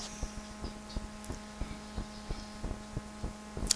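Steady low electrical hum picked up by a computer microphone, with irregular soft low thumps a few times a second.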